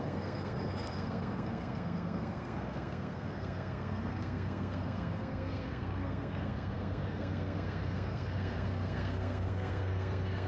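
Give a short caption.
A train running past close by.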